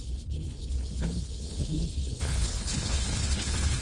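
Chopped tomatoes and green chillies sizzling in hot oil in a small metal kadai. The sizzle starts just after the start and grows much louder about two seconds in.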